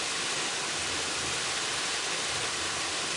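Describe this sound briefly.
Artificial waterfall pouring over rocks into a pool: a loud, steady rush of falling and splashing water.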